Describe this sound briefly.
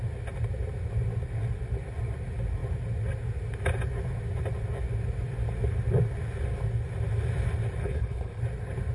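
Wind rushing over the camera microphone in paragliding flight: a steady low rumble with scattered small knocks.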